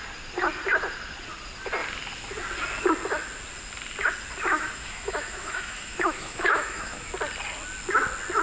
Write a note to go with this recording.
Frogs chirping, Firefly habitat area